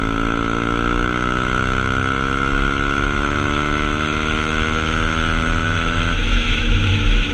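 Small scooter engine running at speed, faint; its pitch creeps slowly upward, then falls away about six and a half seconds in as the scooter slows.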